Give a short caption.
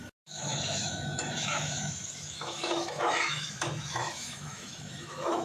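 Metal spatula scraping and knocking against an aluminium pan as the takatak mixture of chopped chicken offal and egg is stirred and chopped, in a run of short strokes.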